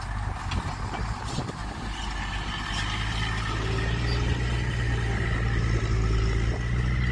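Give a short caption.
Loaded Hyundai dump truck's diesel engine pulling steadily as the truck drives off across a field.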